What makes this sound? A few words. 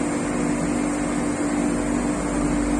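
machinery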